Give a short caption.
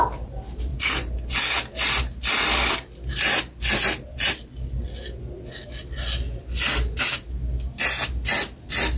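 Aerosol spray-paint can sprayed in many short hissing bursts.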